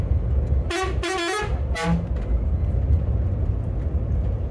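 Bus horn sounding three times, with a wavering tone: a short toot about a second in, a longer blast right after it and a brief toot at about two seconds. Under it the bus engine runs with a steady low rumble in the driver's cabin.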